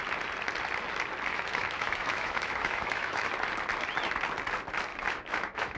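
Studio audience applauding, thinning out into scattered separate claps near the end.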